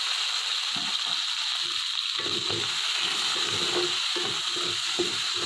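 Chopped onion and green capsicum sizzling in hot oil in a metal karahi, with a steady hiss, while a slotted metal spoon stirs them against the pan in quick repeated strokes from a little under halfway in. This is the light sauté of the vegetables for a chicken Manchurian sauce.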